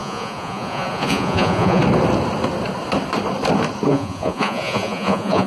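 Storm wind in hurricane-force gusts, swelling into a rush about one and a half seconds in, with scattered sharp knocks and rattles through the rest.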